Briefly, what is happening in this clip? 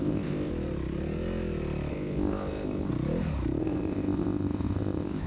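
Enduro dirt bike engine running under load on a rocky trail, its revs rising and falling again and again as the throttle is worked.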